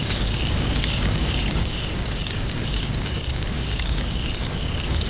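Crickets chirping in a steady repeated pattern, high-pitched, over a low steady rumble of night ambience.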